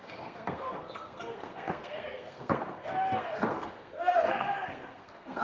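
Basketball bouncing and knocking on the court during live play, with short pitched calls from players' voices between the knocks.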